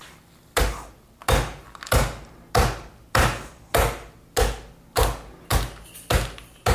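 A flat-faced meat pounder beating thick chuck steaks through a plastic zip bag on a metal sheet pan, tenderizing the tough cut: eleven hard, evenly spaced thuds, a bit under two a second, starting about half a second in.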